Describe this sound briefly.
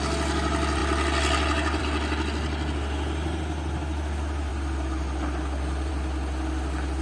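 Hitachi hydraulic excavator's diesel engine running steadily while it digs and loads a dump truck. Two single sharp knocks stand out over the engine.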